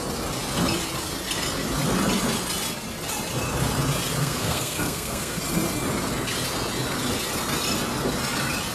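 Freight train cars rolling past a crossing, giving a dense metallic clatter of rattles and clanks.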